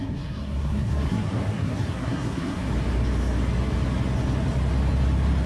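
Inside a semi-truck cab: the Freightliner's Detroit diesel engine running under way with road noise, a steady low rumble that builds gradually louder.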